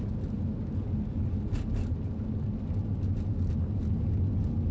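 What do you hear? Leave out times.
Steady road noise inside a moving car: a low engine and drivetrain hum with tyres running on a wet road.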